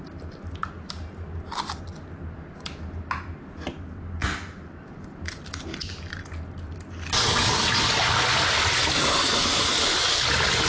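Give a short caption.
A few sharp taps and cracks of eggshells against a bowl.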